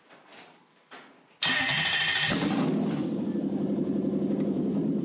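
A Toyota UZ-series V8 on an engine stand is started: the starter cranks and the engine catches within about a second, running loud and steady before stopping near the end.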